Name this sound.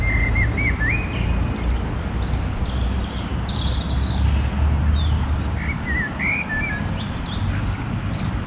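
bird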